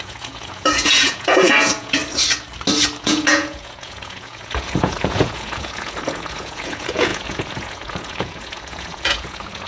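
Metal spoon and steel pot lid clanking and ringing against a frying pan in a burst of loud strikes near the start, then quieter scraping and tapping as coconut-milk sauce is spooned over fish simmering in the pan.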